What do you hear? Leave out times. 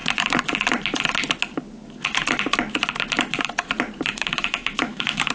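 Fast, continuous typing on a KBDfans D84 75% gasket-mount mechanical keyboard with stock Water King switches on its aluminium plate, PBT keycaps and plate foam only: a dense run of keystroke clacks.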